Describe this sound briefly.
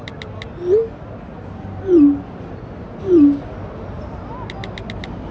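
iPhone keyboard clicks in quick bursts as messages are typed, with two short rising iMessage send sounds and three short falling tones for incoming messages; the send and receive tones are the loudest sounds.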